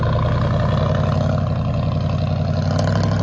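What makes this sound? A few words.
truck exhaust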